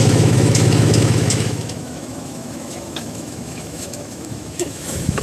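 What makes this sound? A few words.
engine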